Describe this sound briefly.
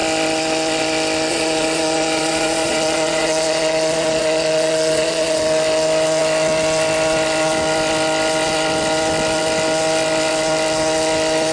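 Helipse HE 300 unmanned helicopter in flight, its 121.6 cc two-stroke engine and rotors running at a steady, even pitch with no change in speed.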